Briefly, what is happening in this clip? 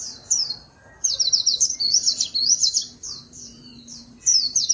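Caged white-eye singing in the 'líu pha chòe' style.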